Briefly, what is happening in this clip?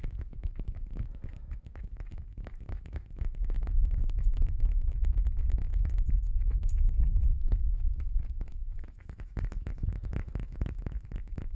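Fingers and nails rapidly tapping and scratching a small glass bottle held right against the microphone, with low rumbling handling noise that swells and fades in stretches.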